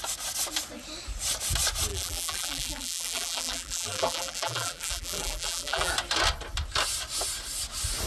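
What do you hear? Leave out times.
Rubbing and scraping on a surface, with a few sharp knocks spread through it.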